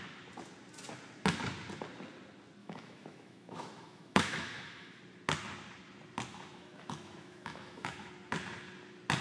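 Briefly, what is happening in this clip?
Basketball bouncing on a hardwood gym floor.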